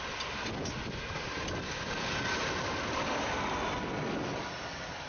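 Motor draisine with a crane running light on the track, passing close by: its engine and wheels on the rails grow louder to a peak about two and a half to three and a half seconds in, then ease slightly.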